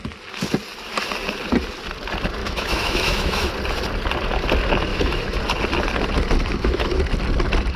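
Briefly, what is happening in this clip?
Mountain bike tyres rolling over a trail thick with dry fallen leaves, a steady rustle and crackle over a low rumble of wind on the microphone.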